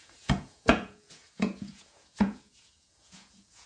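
Four sharp knocks on a Gardner 6LXB diesel's metal rocker cover as it is worked loose from the cylinder head. They come in the first two and a half seconds, some with a short ring, and then it goes quiet.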